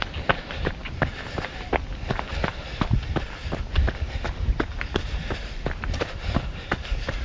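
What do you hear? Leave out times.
Running footsteps on a leaf-strewn dirt trail, a quick even beat of crunching footfalls throughout, over a low rumble.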